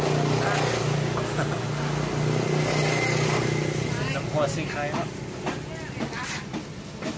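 A motor vehicle engine running close by, a steady low hum that fades away after about four seconds, with voices over it.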